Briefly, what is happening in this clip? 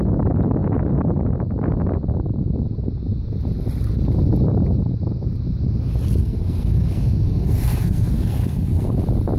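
Wind buffeting the microphone aboard a boat at sea, a steady low rumble mixed with the wash of the sea.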